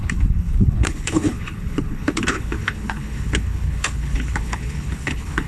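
Irregular plastic clicks and knocks as hands work the Ford Super Duty tow mirror's housing, prying at the tab to free the amber turn-signal lens, over a steady low rumble.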